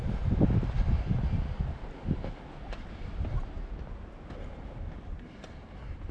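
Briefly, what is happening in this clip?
Footsteps on a steep tarmac path, heard through a body-worn action camera, over a fluctuating low rumble of wind on the microphone.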